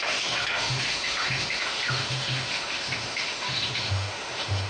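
Hot oil in a wok crackling and sizzling, dying down gradually, as chicken pieces fresh from their second, high-heat fry drain in a perforated skimmer above it.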